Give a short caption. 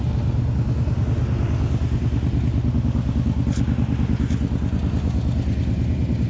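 Kawasaki KFX 700 ATV's V-twin engine running under throttle as it is ridden, revving up and down continuously.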